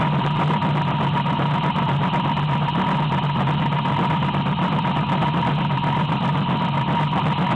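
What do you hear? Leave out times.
A few knocks.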